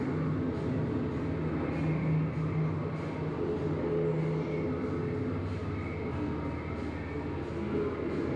Oberkassel, Düsseldorf, Deutschland - Düsseldorf, Stoschek Collection, First Floor
Inside the Stoschek Collection on the first floor during the exhibition number six - flaming creatures. The sound of an media installation by John Bock in the wide fabric hall ambience.
This recording is part of the exhibition project - sonic states
soundmap nrw - social ambiences, sonic states and topographic field recordings